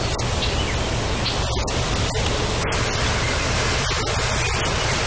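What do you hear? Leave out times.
Steady wind noise and hiss on the microphone, with a low rumble beneath.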